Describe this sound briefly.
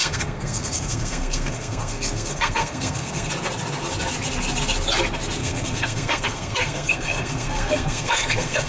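A toothbrush scrubbing an induction cooker's switch-panel circuit board in quick strokes.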